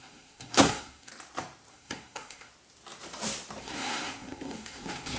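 Cardboard shipping box opened by hand: a sharp snap about half a second in as the top flap is pulled free, then the stiff cardboard flaps scraping and rustling as they are folded back.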